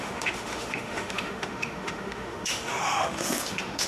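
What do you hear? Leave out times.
A person chewing food close to the microphone, with many small wet mouth clicks and a few sharper clicks of disposable chopsticks.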